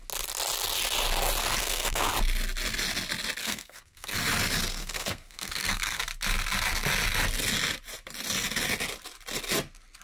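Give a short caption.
Round hook-and-loop (Velcro) patches being peeled off a board one after another, each making a ripping tear.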